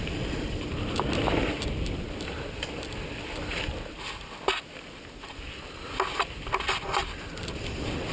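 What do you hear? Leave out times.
Mountain bike riding fast down a dirt singletrack.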